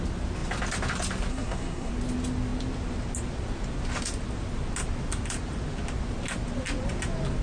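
Irregular light clicks and taps from footsteps and small objects being handled, with a faint steady hum underneath.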